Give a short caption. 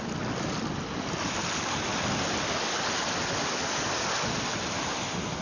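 Small, gentle ocean waves washing up and lapping at the water's edge.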